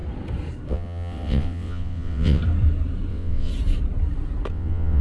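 Low steady rumble of a car heard from inside the cabin, growing a little louder partway through, with a few light clicks and knocks as the phone is handled.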